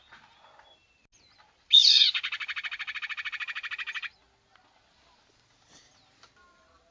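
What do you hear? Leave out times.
Recorded female iora (sirpu) calls played as a bird-catching lure.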